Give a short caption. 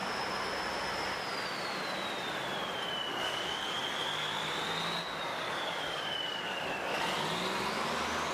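Taiwan Railway DR2700 diesel railcar set pulling away, its engines running steadily under load. A high whine glides down, rises, falls again.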